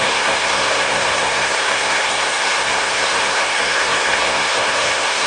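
Heat gun blowing hot air with a steady, even hiss, heating low-temperature solder paste in a reballing stencil until the solder balls form.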